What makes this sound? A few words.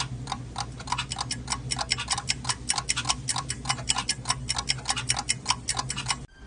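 clock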